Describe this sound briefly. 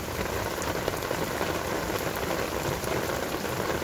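Sudden rain shower falling steadily, a dense even hiss of raindrops on surfaces.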